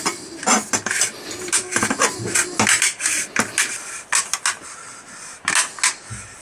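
Light clicks and metallic clinks of a Remington 870 pump shotgun's forend assembly, its action bars and forend tube, being handled and fitted together by hand. The clicks come in short irregular clusters.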